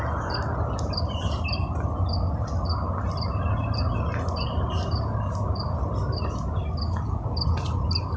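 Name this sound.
cricket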